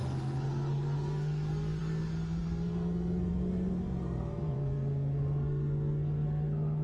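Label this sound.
car engine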